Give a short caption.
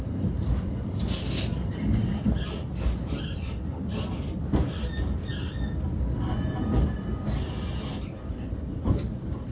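Tram running on its rails, heard from on board: a steady low rumble with irregular sharp clicks and knocks from the wheels over rail joints and points.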